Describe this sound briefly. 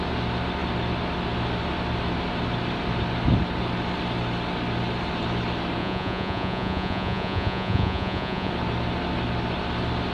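A compressor running steadily.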